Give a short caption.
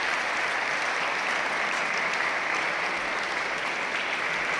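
Church congregation applauding.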